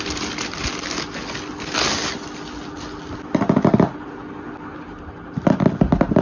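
Plastic courier mailer crinkling and rustling as it is torn open and pulled away, then fingers tapping rapidly on a cardboard box in two short bursts, the second near the end and the louder.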